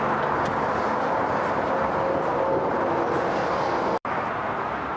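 Steady outdoor background noise with a brief dropout about four seconds in.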